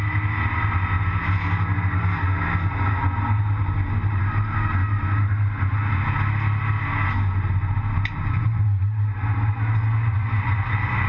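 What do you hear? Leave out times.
Abarth 500 Assetto Corse race car's turbocharged four-cylinder engine at racing speed, heard loud from inside the stripped cabin. It runs steadily at high revs, with the note dropping briefly a few times as the driver lifts or changes gear.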